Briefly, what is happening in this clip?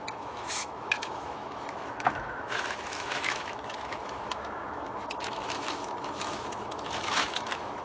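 Aerosol spray paint hissing in short bursts onto paper, mixed with the crinkling of a crumpled plastic bag pressed and dabbed onto the wet paint for texture. It is faint, with many quick sharp crackles.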